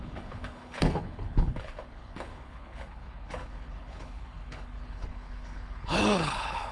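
A metal exterior door swings shut with a heavy thud about a second in, with a second knock just after and a few lighter clicks following. Near the end a man lets out a loud voiced sigh.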